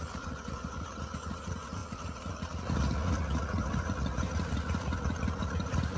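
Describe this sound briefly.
Engine running steadily with a fast, even chug, the sound given to a miniature stationary engine driving a belt-driven model flour mill.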